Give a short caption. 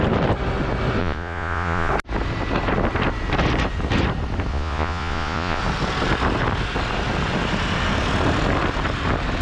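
Wind buffeting the microphone while riding a scooter, over a steady low rumble of road and traffic noise.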